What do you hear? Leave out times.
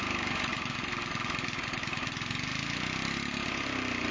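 Walk-behind rotary lawn mower's small petrol engine, with a freshly cleaned spark plug, cranked on its pull cord.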